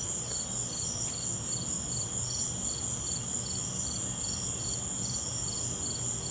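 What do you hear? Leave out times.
Crickets and other night insects chirping: a steady high trill with a regular pulsed chirping beneath it, over a low steady hum.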